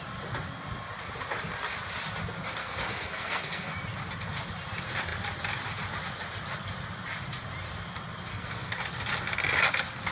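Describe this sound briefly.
Cat hydraulic excavator's diesel engine running steadily while its bucket tears into a corrugated sheet-metal roof, with repeated crunches, clanks and scraping of metal and debris.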